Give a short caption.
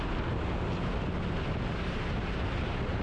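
Wind rushing over the microphone with the steady running noise of a 2016 Honda Gold Wing F6B at highway speed.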